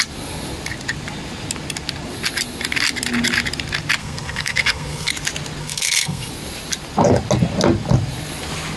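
A utility-knife blade scraping and clicking against a metal carburetor body, in a string of short scrapes, as the leftover gasket is scraped off the mating face. About seven seconds in come a few louder knocks.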